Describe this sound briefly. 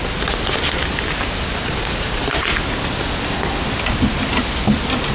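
Light clicks and taps of hands handling a folding camera and a roll of 120 film.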